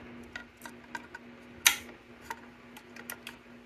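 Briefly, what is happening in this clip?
Small metal clicks and taps from the throttle linkage being hooked up by hand on a Vespa P200E's carburettor.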